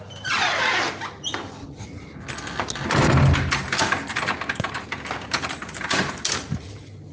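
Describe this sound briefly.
Rattling and clicking of small hard objects being handled.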